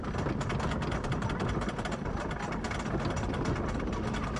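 Wooden roller coaster train climbing the chain lift hill, with a steady rapid clicking of the lift chain and anti-rollback dogs over a low mechanical rumble.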